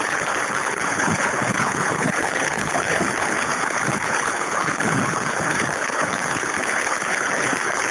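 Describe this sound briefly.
Heavy rain and wind on a Hobie catamaran: a loud, steady hiss of drops pattering on the boat and camera, with a few deeper whooshes of gusts or water surging against the hulls now and then.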